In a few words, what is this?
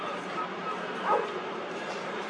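animal call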